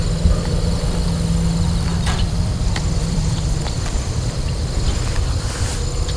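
Crickets trilling steadily in the background, with a low steady hum that stops about three and a half seconds in and a few faint clicks.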